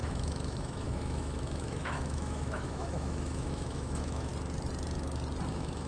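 Boat's engine running steadily on the vessel, a low even hum with no change in speed.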